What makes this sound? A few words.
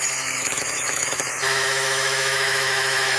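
angle grinder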